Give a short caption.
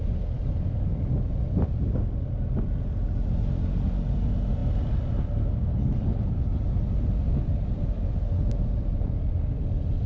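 BMW R1250GS's boxer-twin engine running steadily while the motorcycle is ridden, with wind rumbling over the microphone.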